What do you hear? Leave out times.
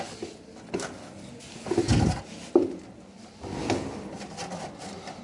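Irregular clicks and knocks of hands handling metal parts around a motorcycle's side stand and its switch bracket.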